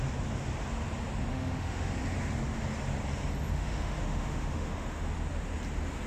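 Steady outdoor city ambience: a continuous low rumble with a hiss over it, unbroken and even in level.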